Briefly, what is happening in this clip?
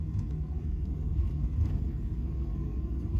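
Boeing 737-800 rolling on the ground after landing, heard inside the cabin: a loud, steady low rumble from its CFM56 engines and wheels.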